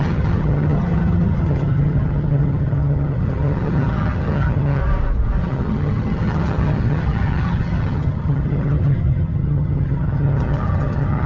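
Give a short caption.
A Seat Ibiza FR's 2.0 TDI four-cylinder common-rail diesel, heard from inside the cabin while driven hard on track. The engine note steps up and down in pitch several times with throttle and gear changes.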